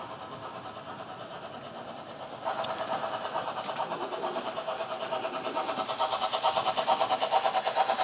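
HO-scale model BR 50 steam locomotive hauling tank cars along the layout track: a steady rhythmic running clatter that jumps in level about two and a half seconds in and grows louder as the train comes closer.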